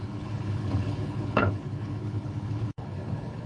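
Mutton pieces and ground spices frying in oil in a pan, a steady sizzle, stirred with a wooden spatula: the masala being browned (bhunai) with the meat before water goes in. The sound cuts out for an instant near three seconds in.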